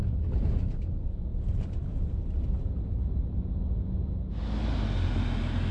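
Steady low rumble of a running vehicle, joined about three quarters of the way through by a loud rushing hiss.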